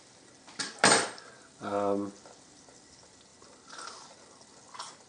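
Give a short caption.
Wire deep-fryer basket clinking and clanking against the fryer's metal pot as it is handled and lowered back into the oil.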